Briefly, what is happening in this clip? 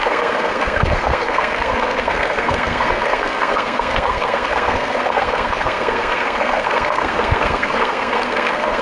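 Small mountain waterfall splashing down a rocky gorge: a steady rush of falling water, with irregular low thumps underneath.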